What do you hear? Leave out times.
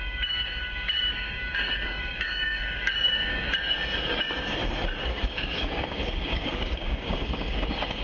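Commuter train passing over a level crossing.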